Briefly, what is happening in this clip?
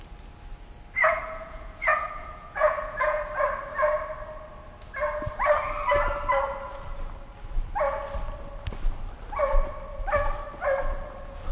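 Deer hounds baying on a drive.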